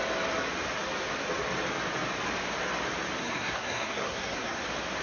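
Model freight train rolling past, a steady rumble of many boxcars' wheels on the curved track, with a high, thin whine that cuts off about half a second in.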